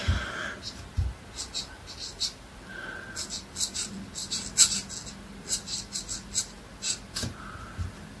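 Felt-tip pen scratching on paper in a run of quick, short strokes, several a second, as grass is flicked in at the base of a drawing; faint, with a soft knock at the very start.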